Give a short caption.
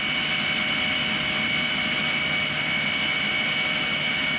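Low vehicle rumble.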